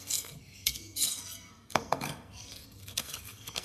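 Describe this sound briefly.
A metal spoon clinking against a ceramic plate several times.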